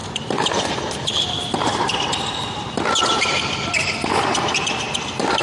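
Tennis ball struck by rackets in a baseline rally on a hard court: sharp pops about every 1.2 seconds, six in all.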